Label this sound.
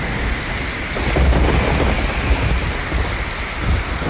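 rain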